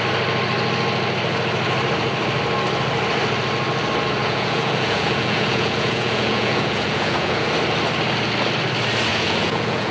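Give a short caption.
Freight train of hopper cars rolling past at low speed: a steady rumble and wheel clatter, with a low engine drone underneath.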